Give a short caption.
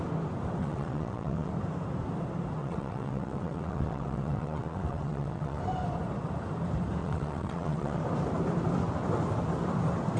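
Postojna Cave train running along its track: a steady, low rumble of wheels on rails.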